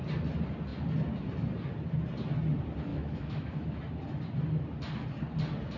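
Goods train's brake van rolling slowly along the track: a steady low rumble of wheels on rail, with a few short clicks in the second half.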